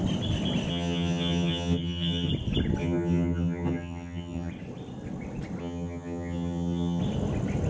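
Birds chirping in quick, repeated short notes, busiest in the first half, over a steady high insect drone and a continuous low rumble.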